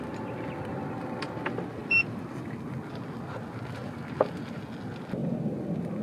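Cheese and kimchi hot sandwich sizzling on the hot plate of an open electric hot sandwich maker, with a few light clicks of chopsticks against the plate. A short high beep about two seconds in is the loudest sound.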